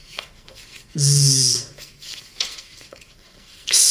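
A man's voice saying single phonics letter sounds: one voiced, hissy sound about a second in and a short hiss near the end, with a few faint clicks of flashcards being handled in between.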